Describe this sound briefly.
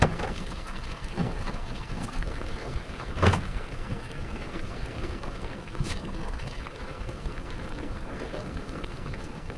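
Water slapping and splashing against the hull of an aluminium fishing boat as it drifts on the river, over a steady low hum.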